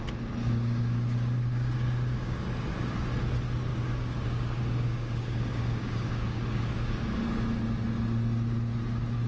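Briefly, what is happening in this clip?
Secma F16 sports car's engine heard from the cockpit, accelerating through several gear changes, the pitch climbing and dropping back at each shift.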